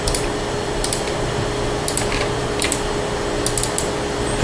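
Scattered, faint clicks of a computer mouse and keyboard, several in quick pairs like button presses, over a faint steady hum.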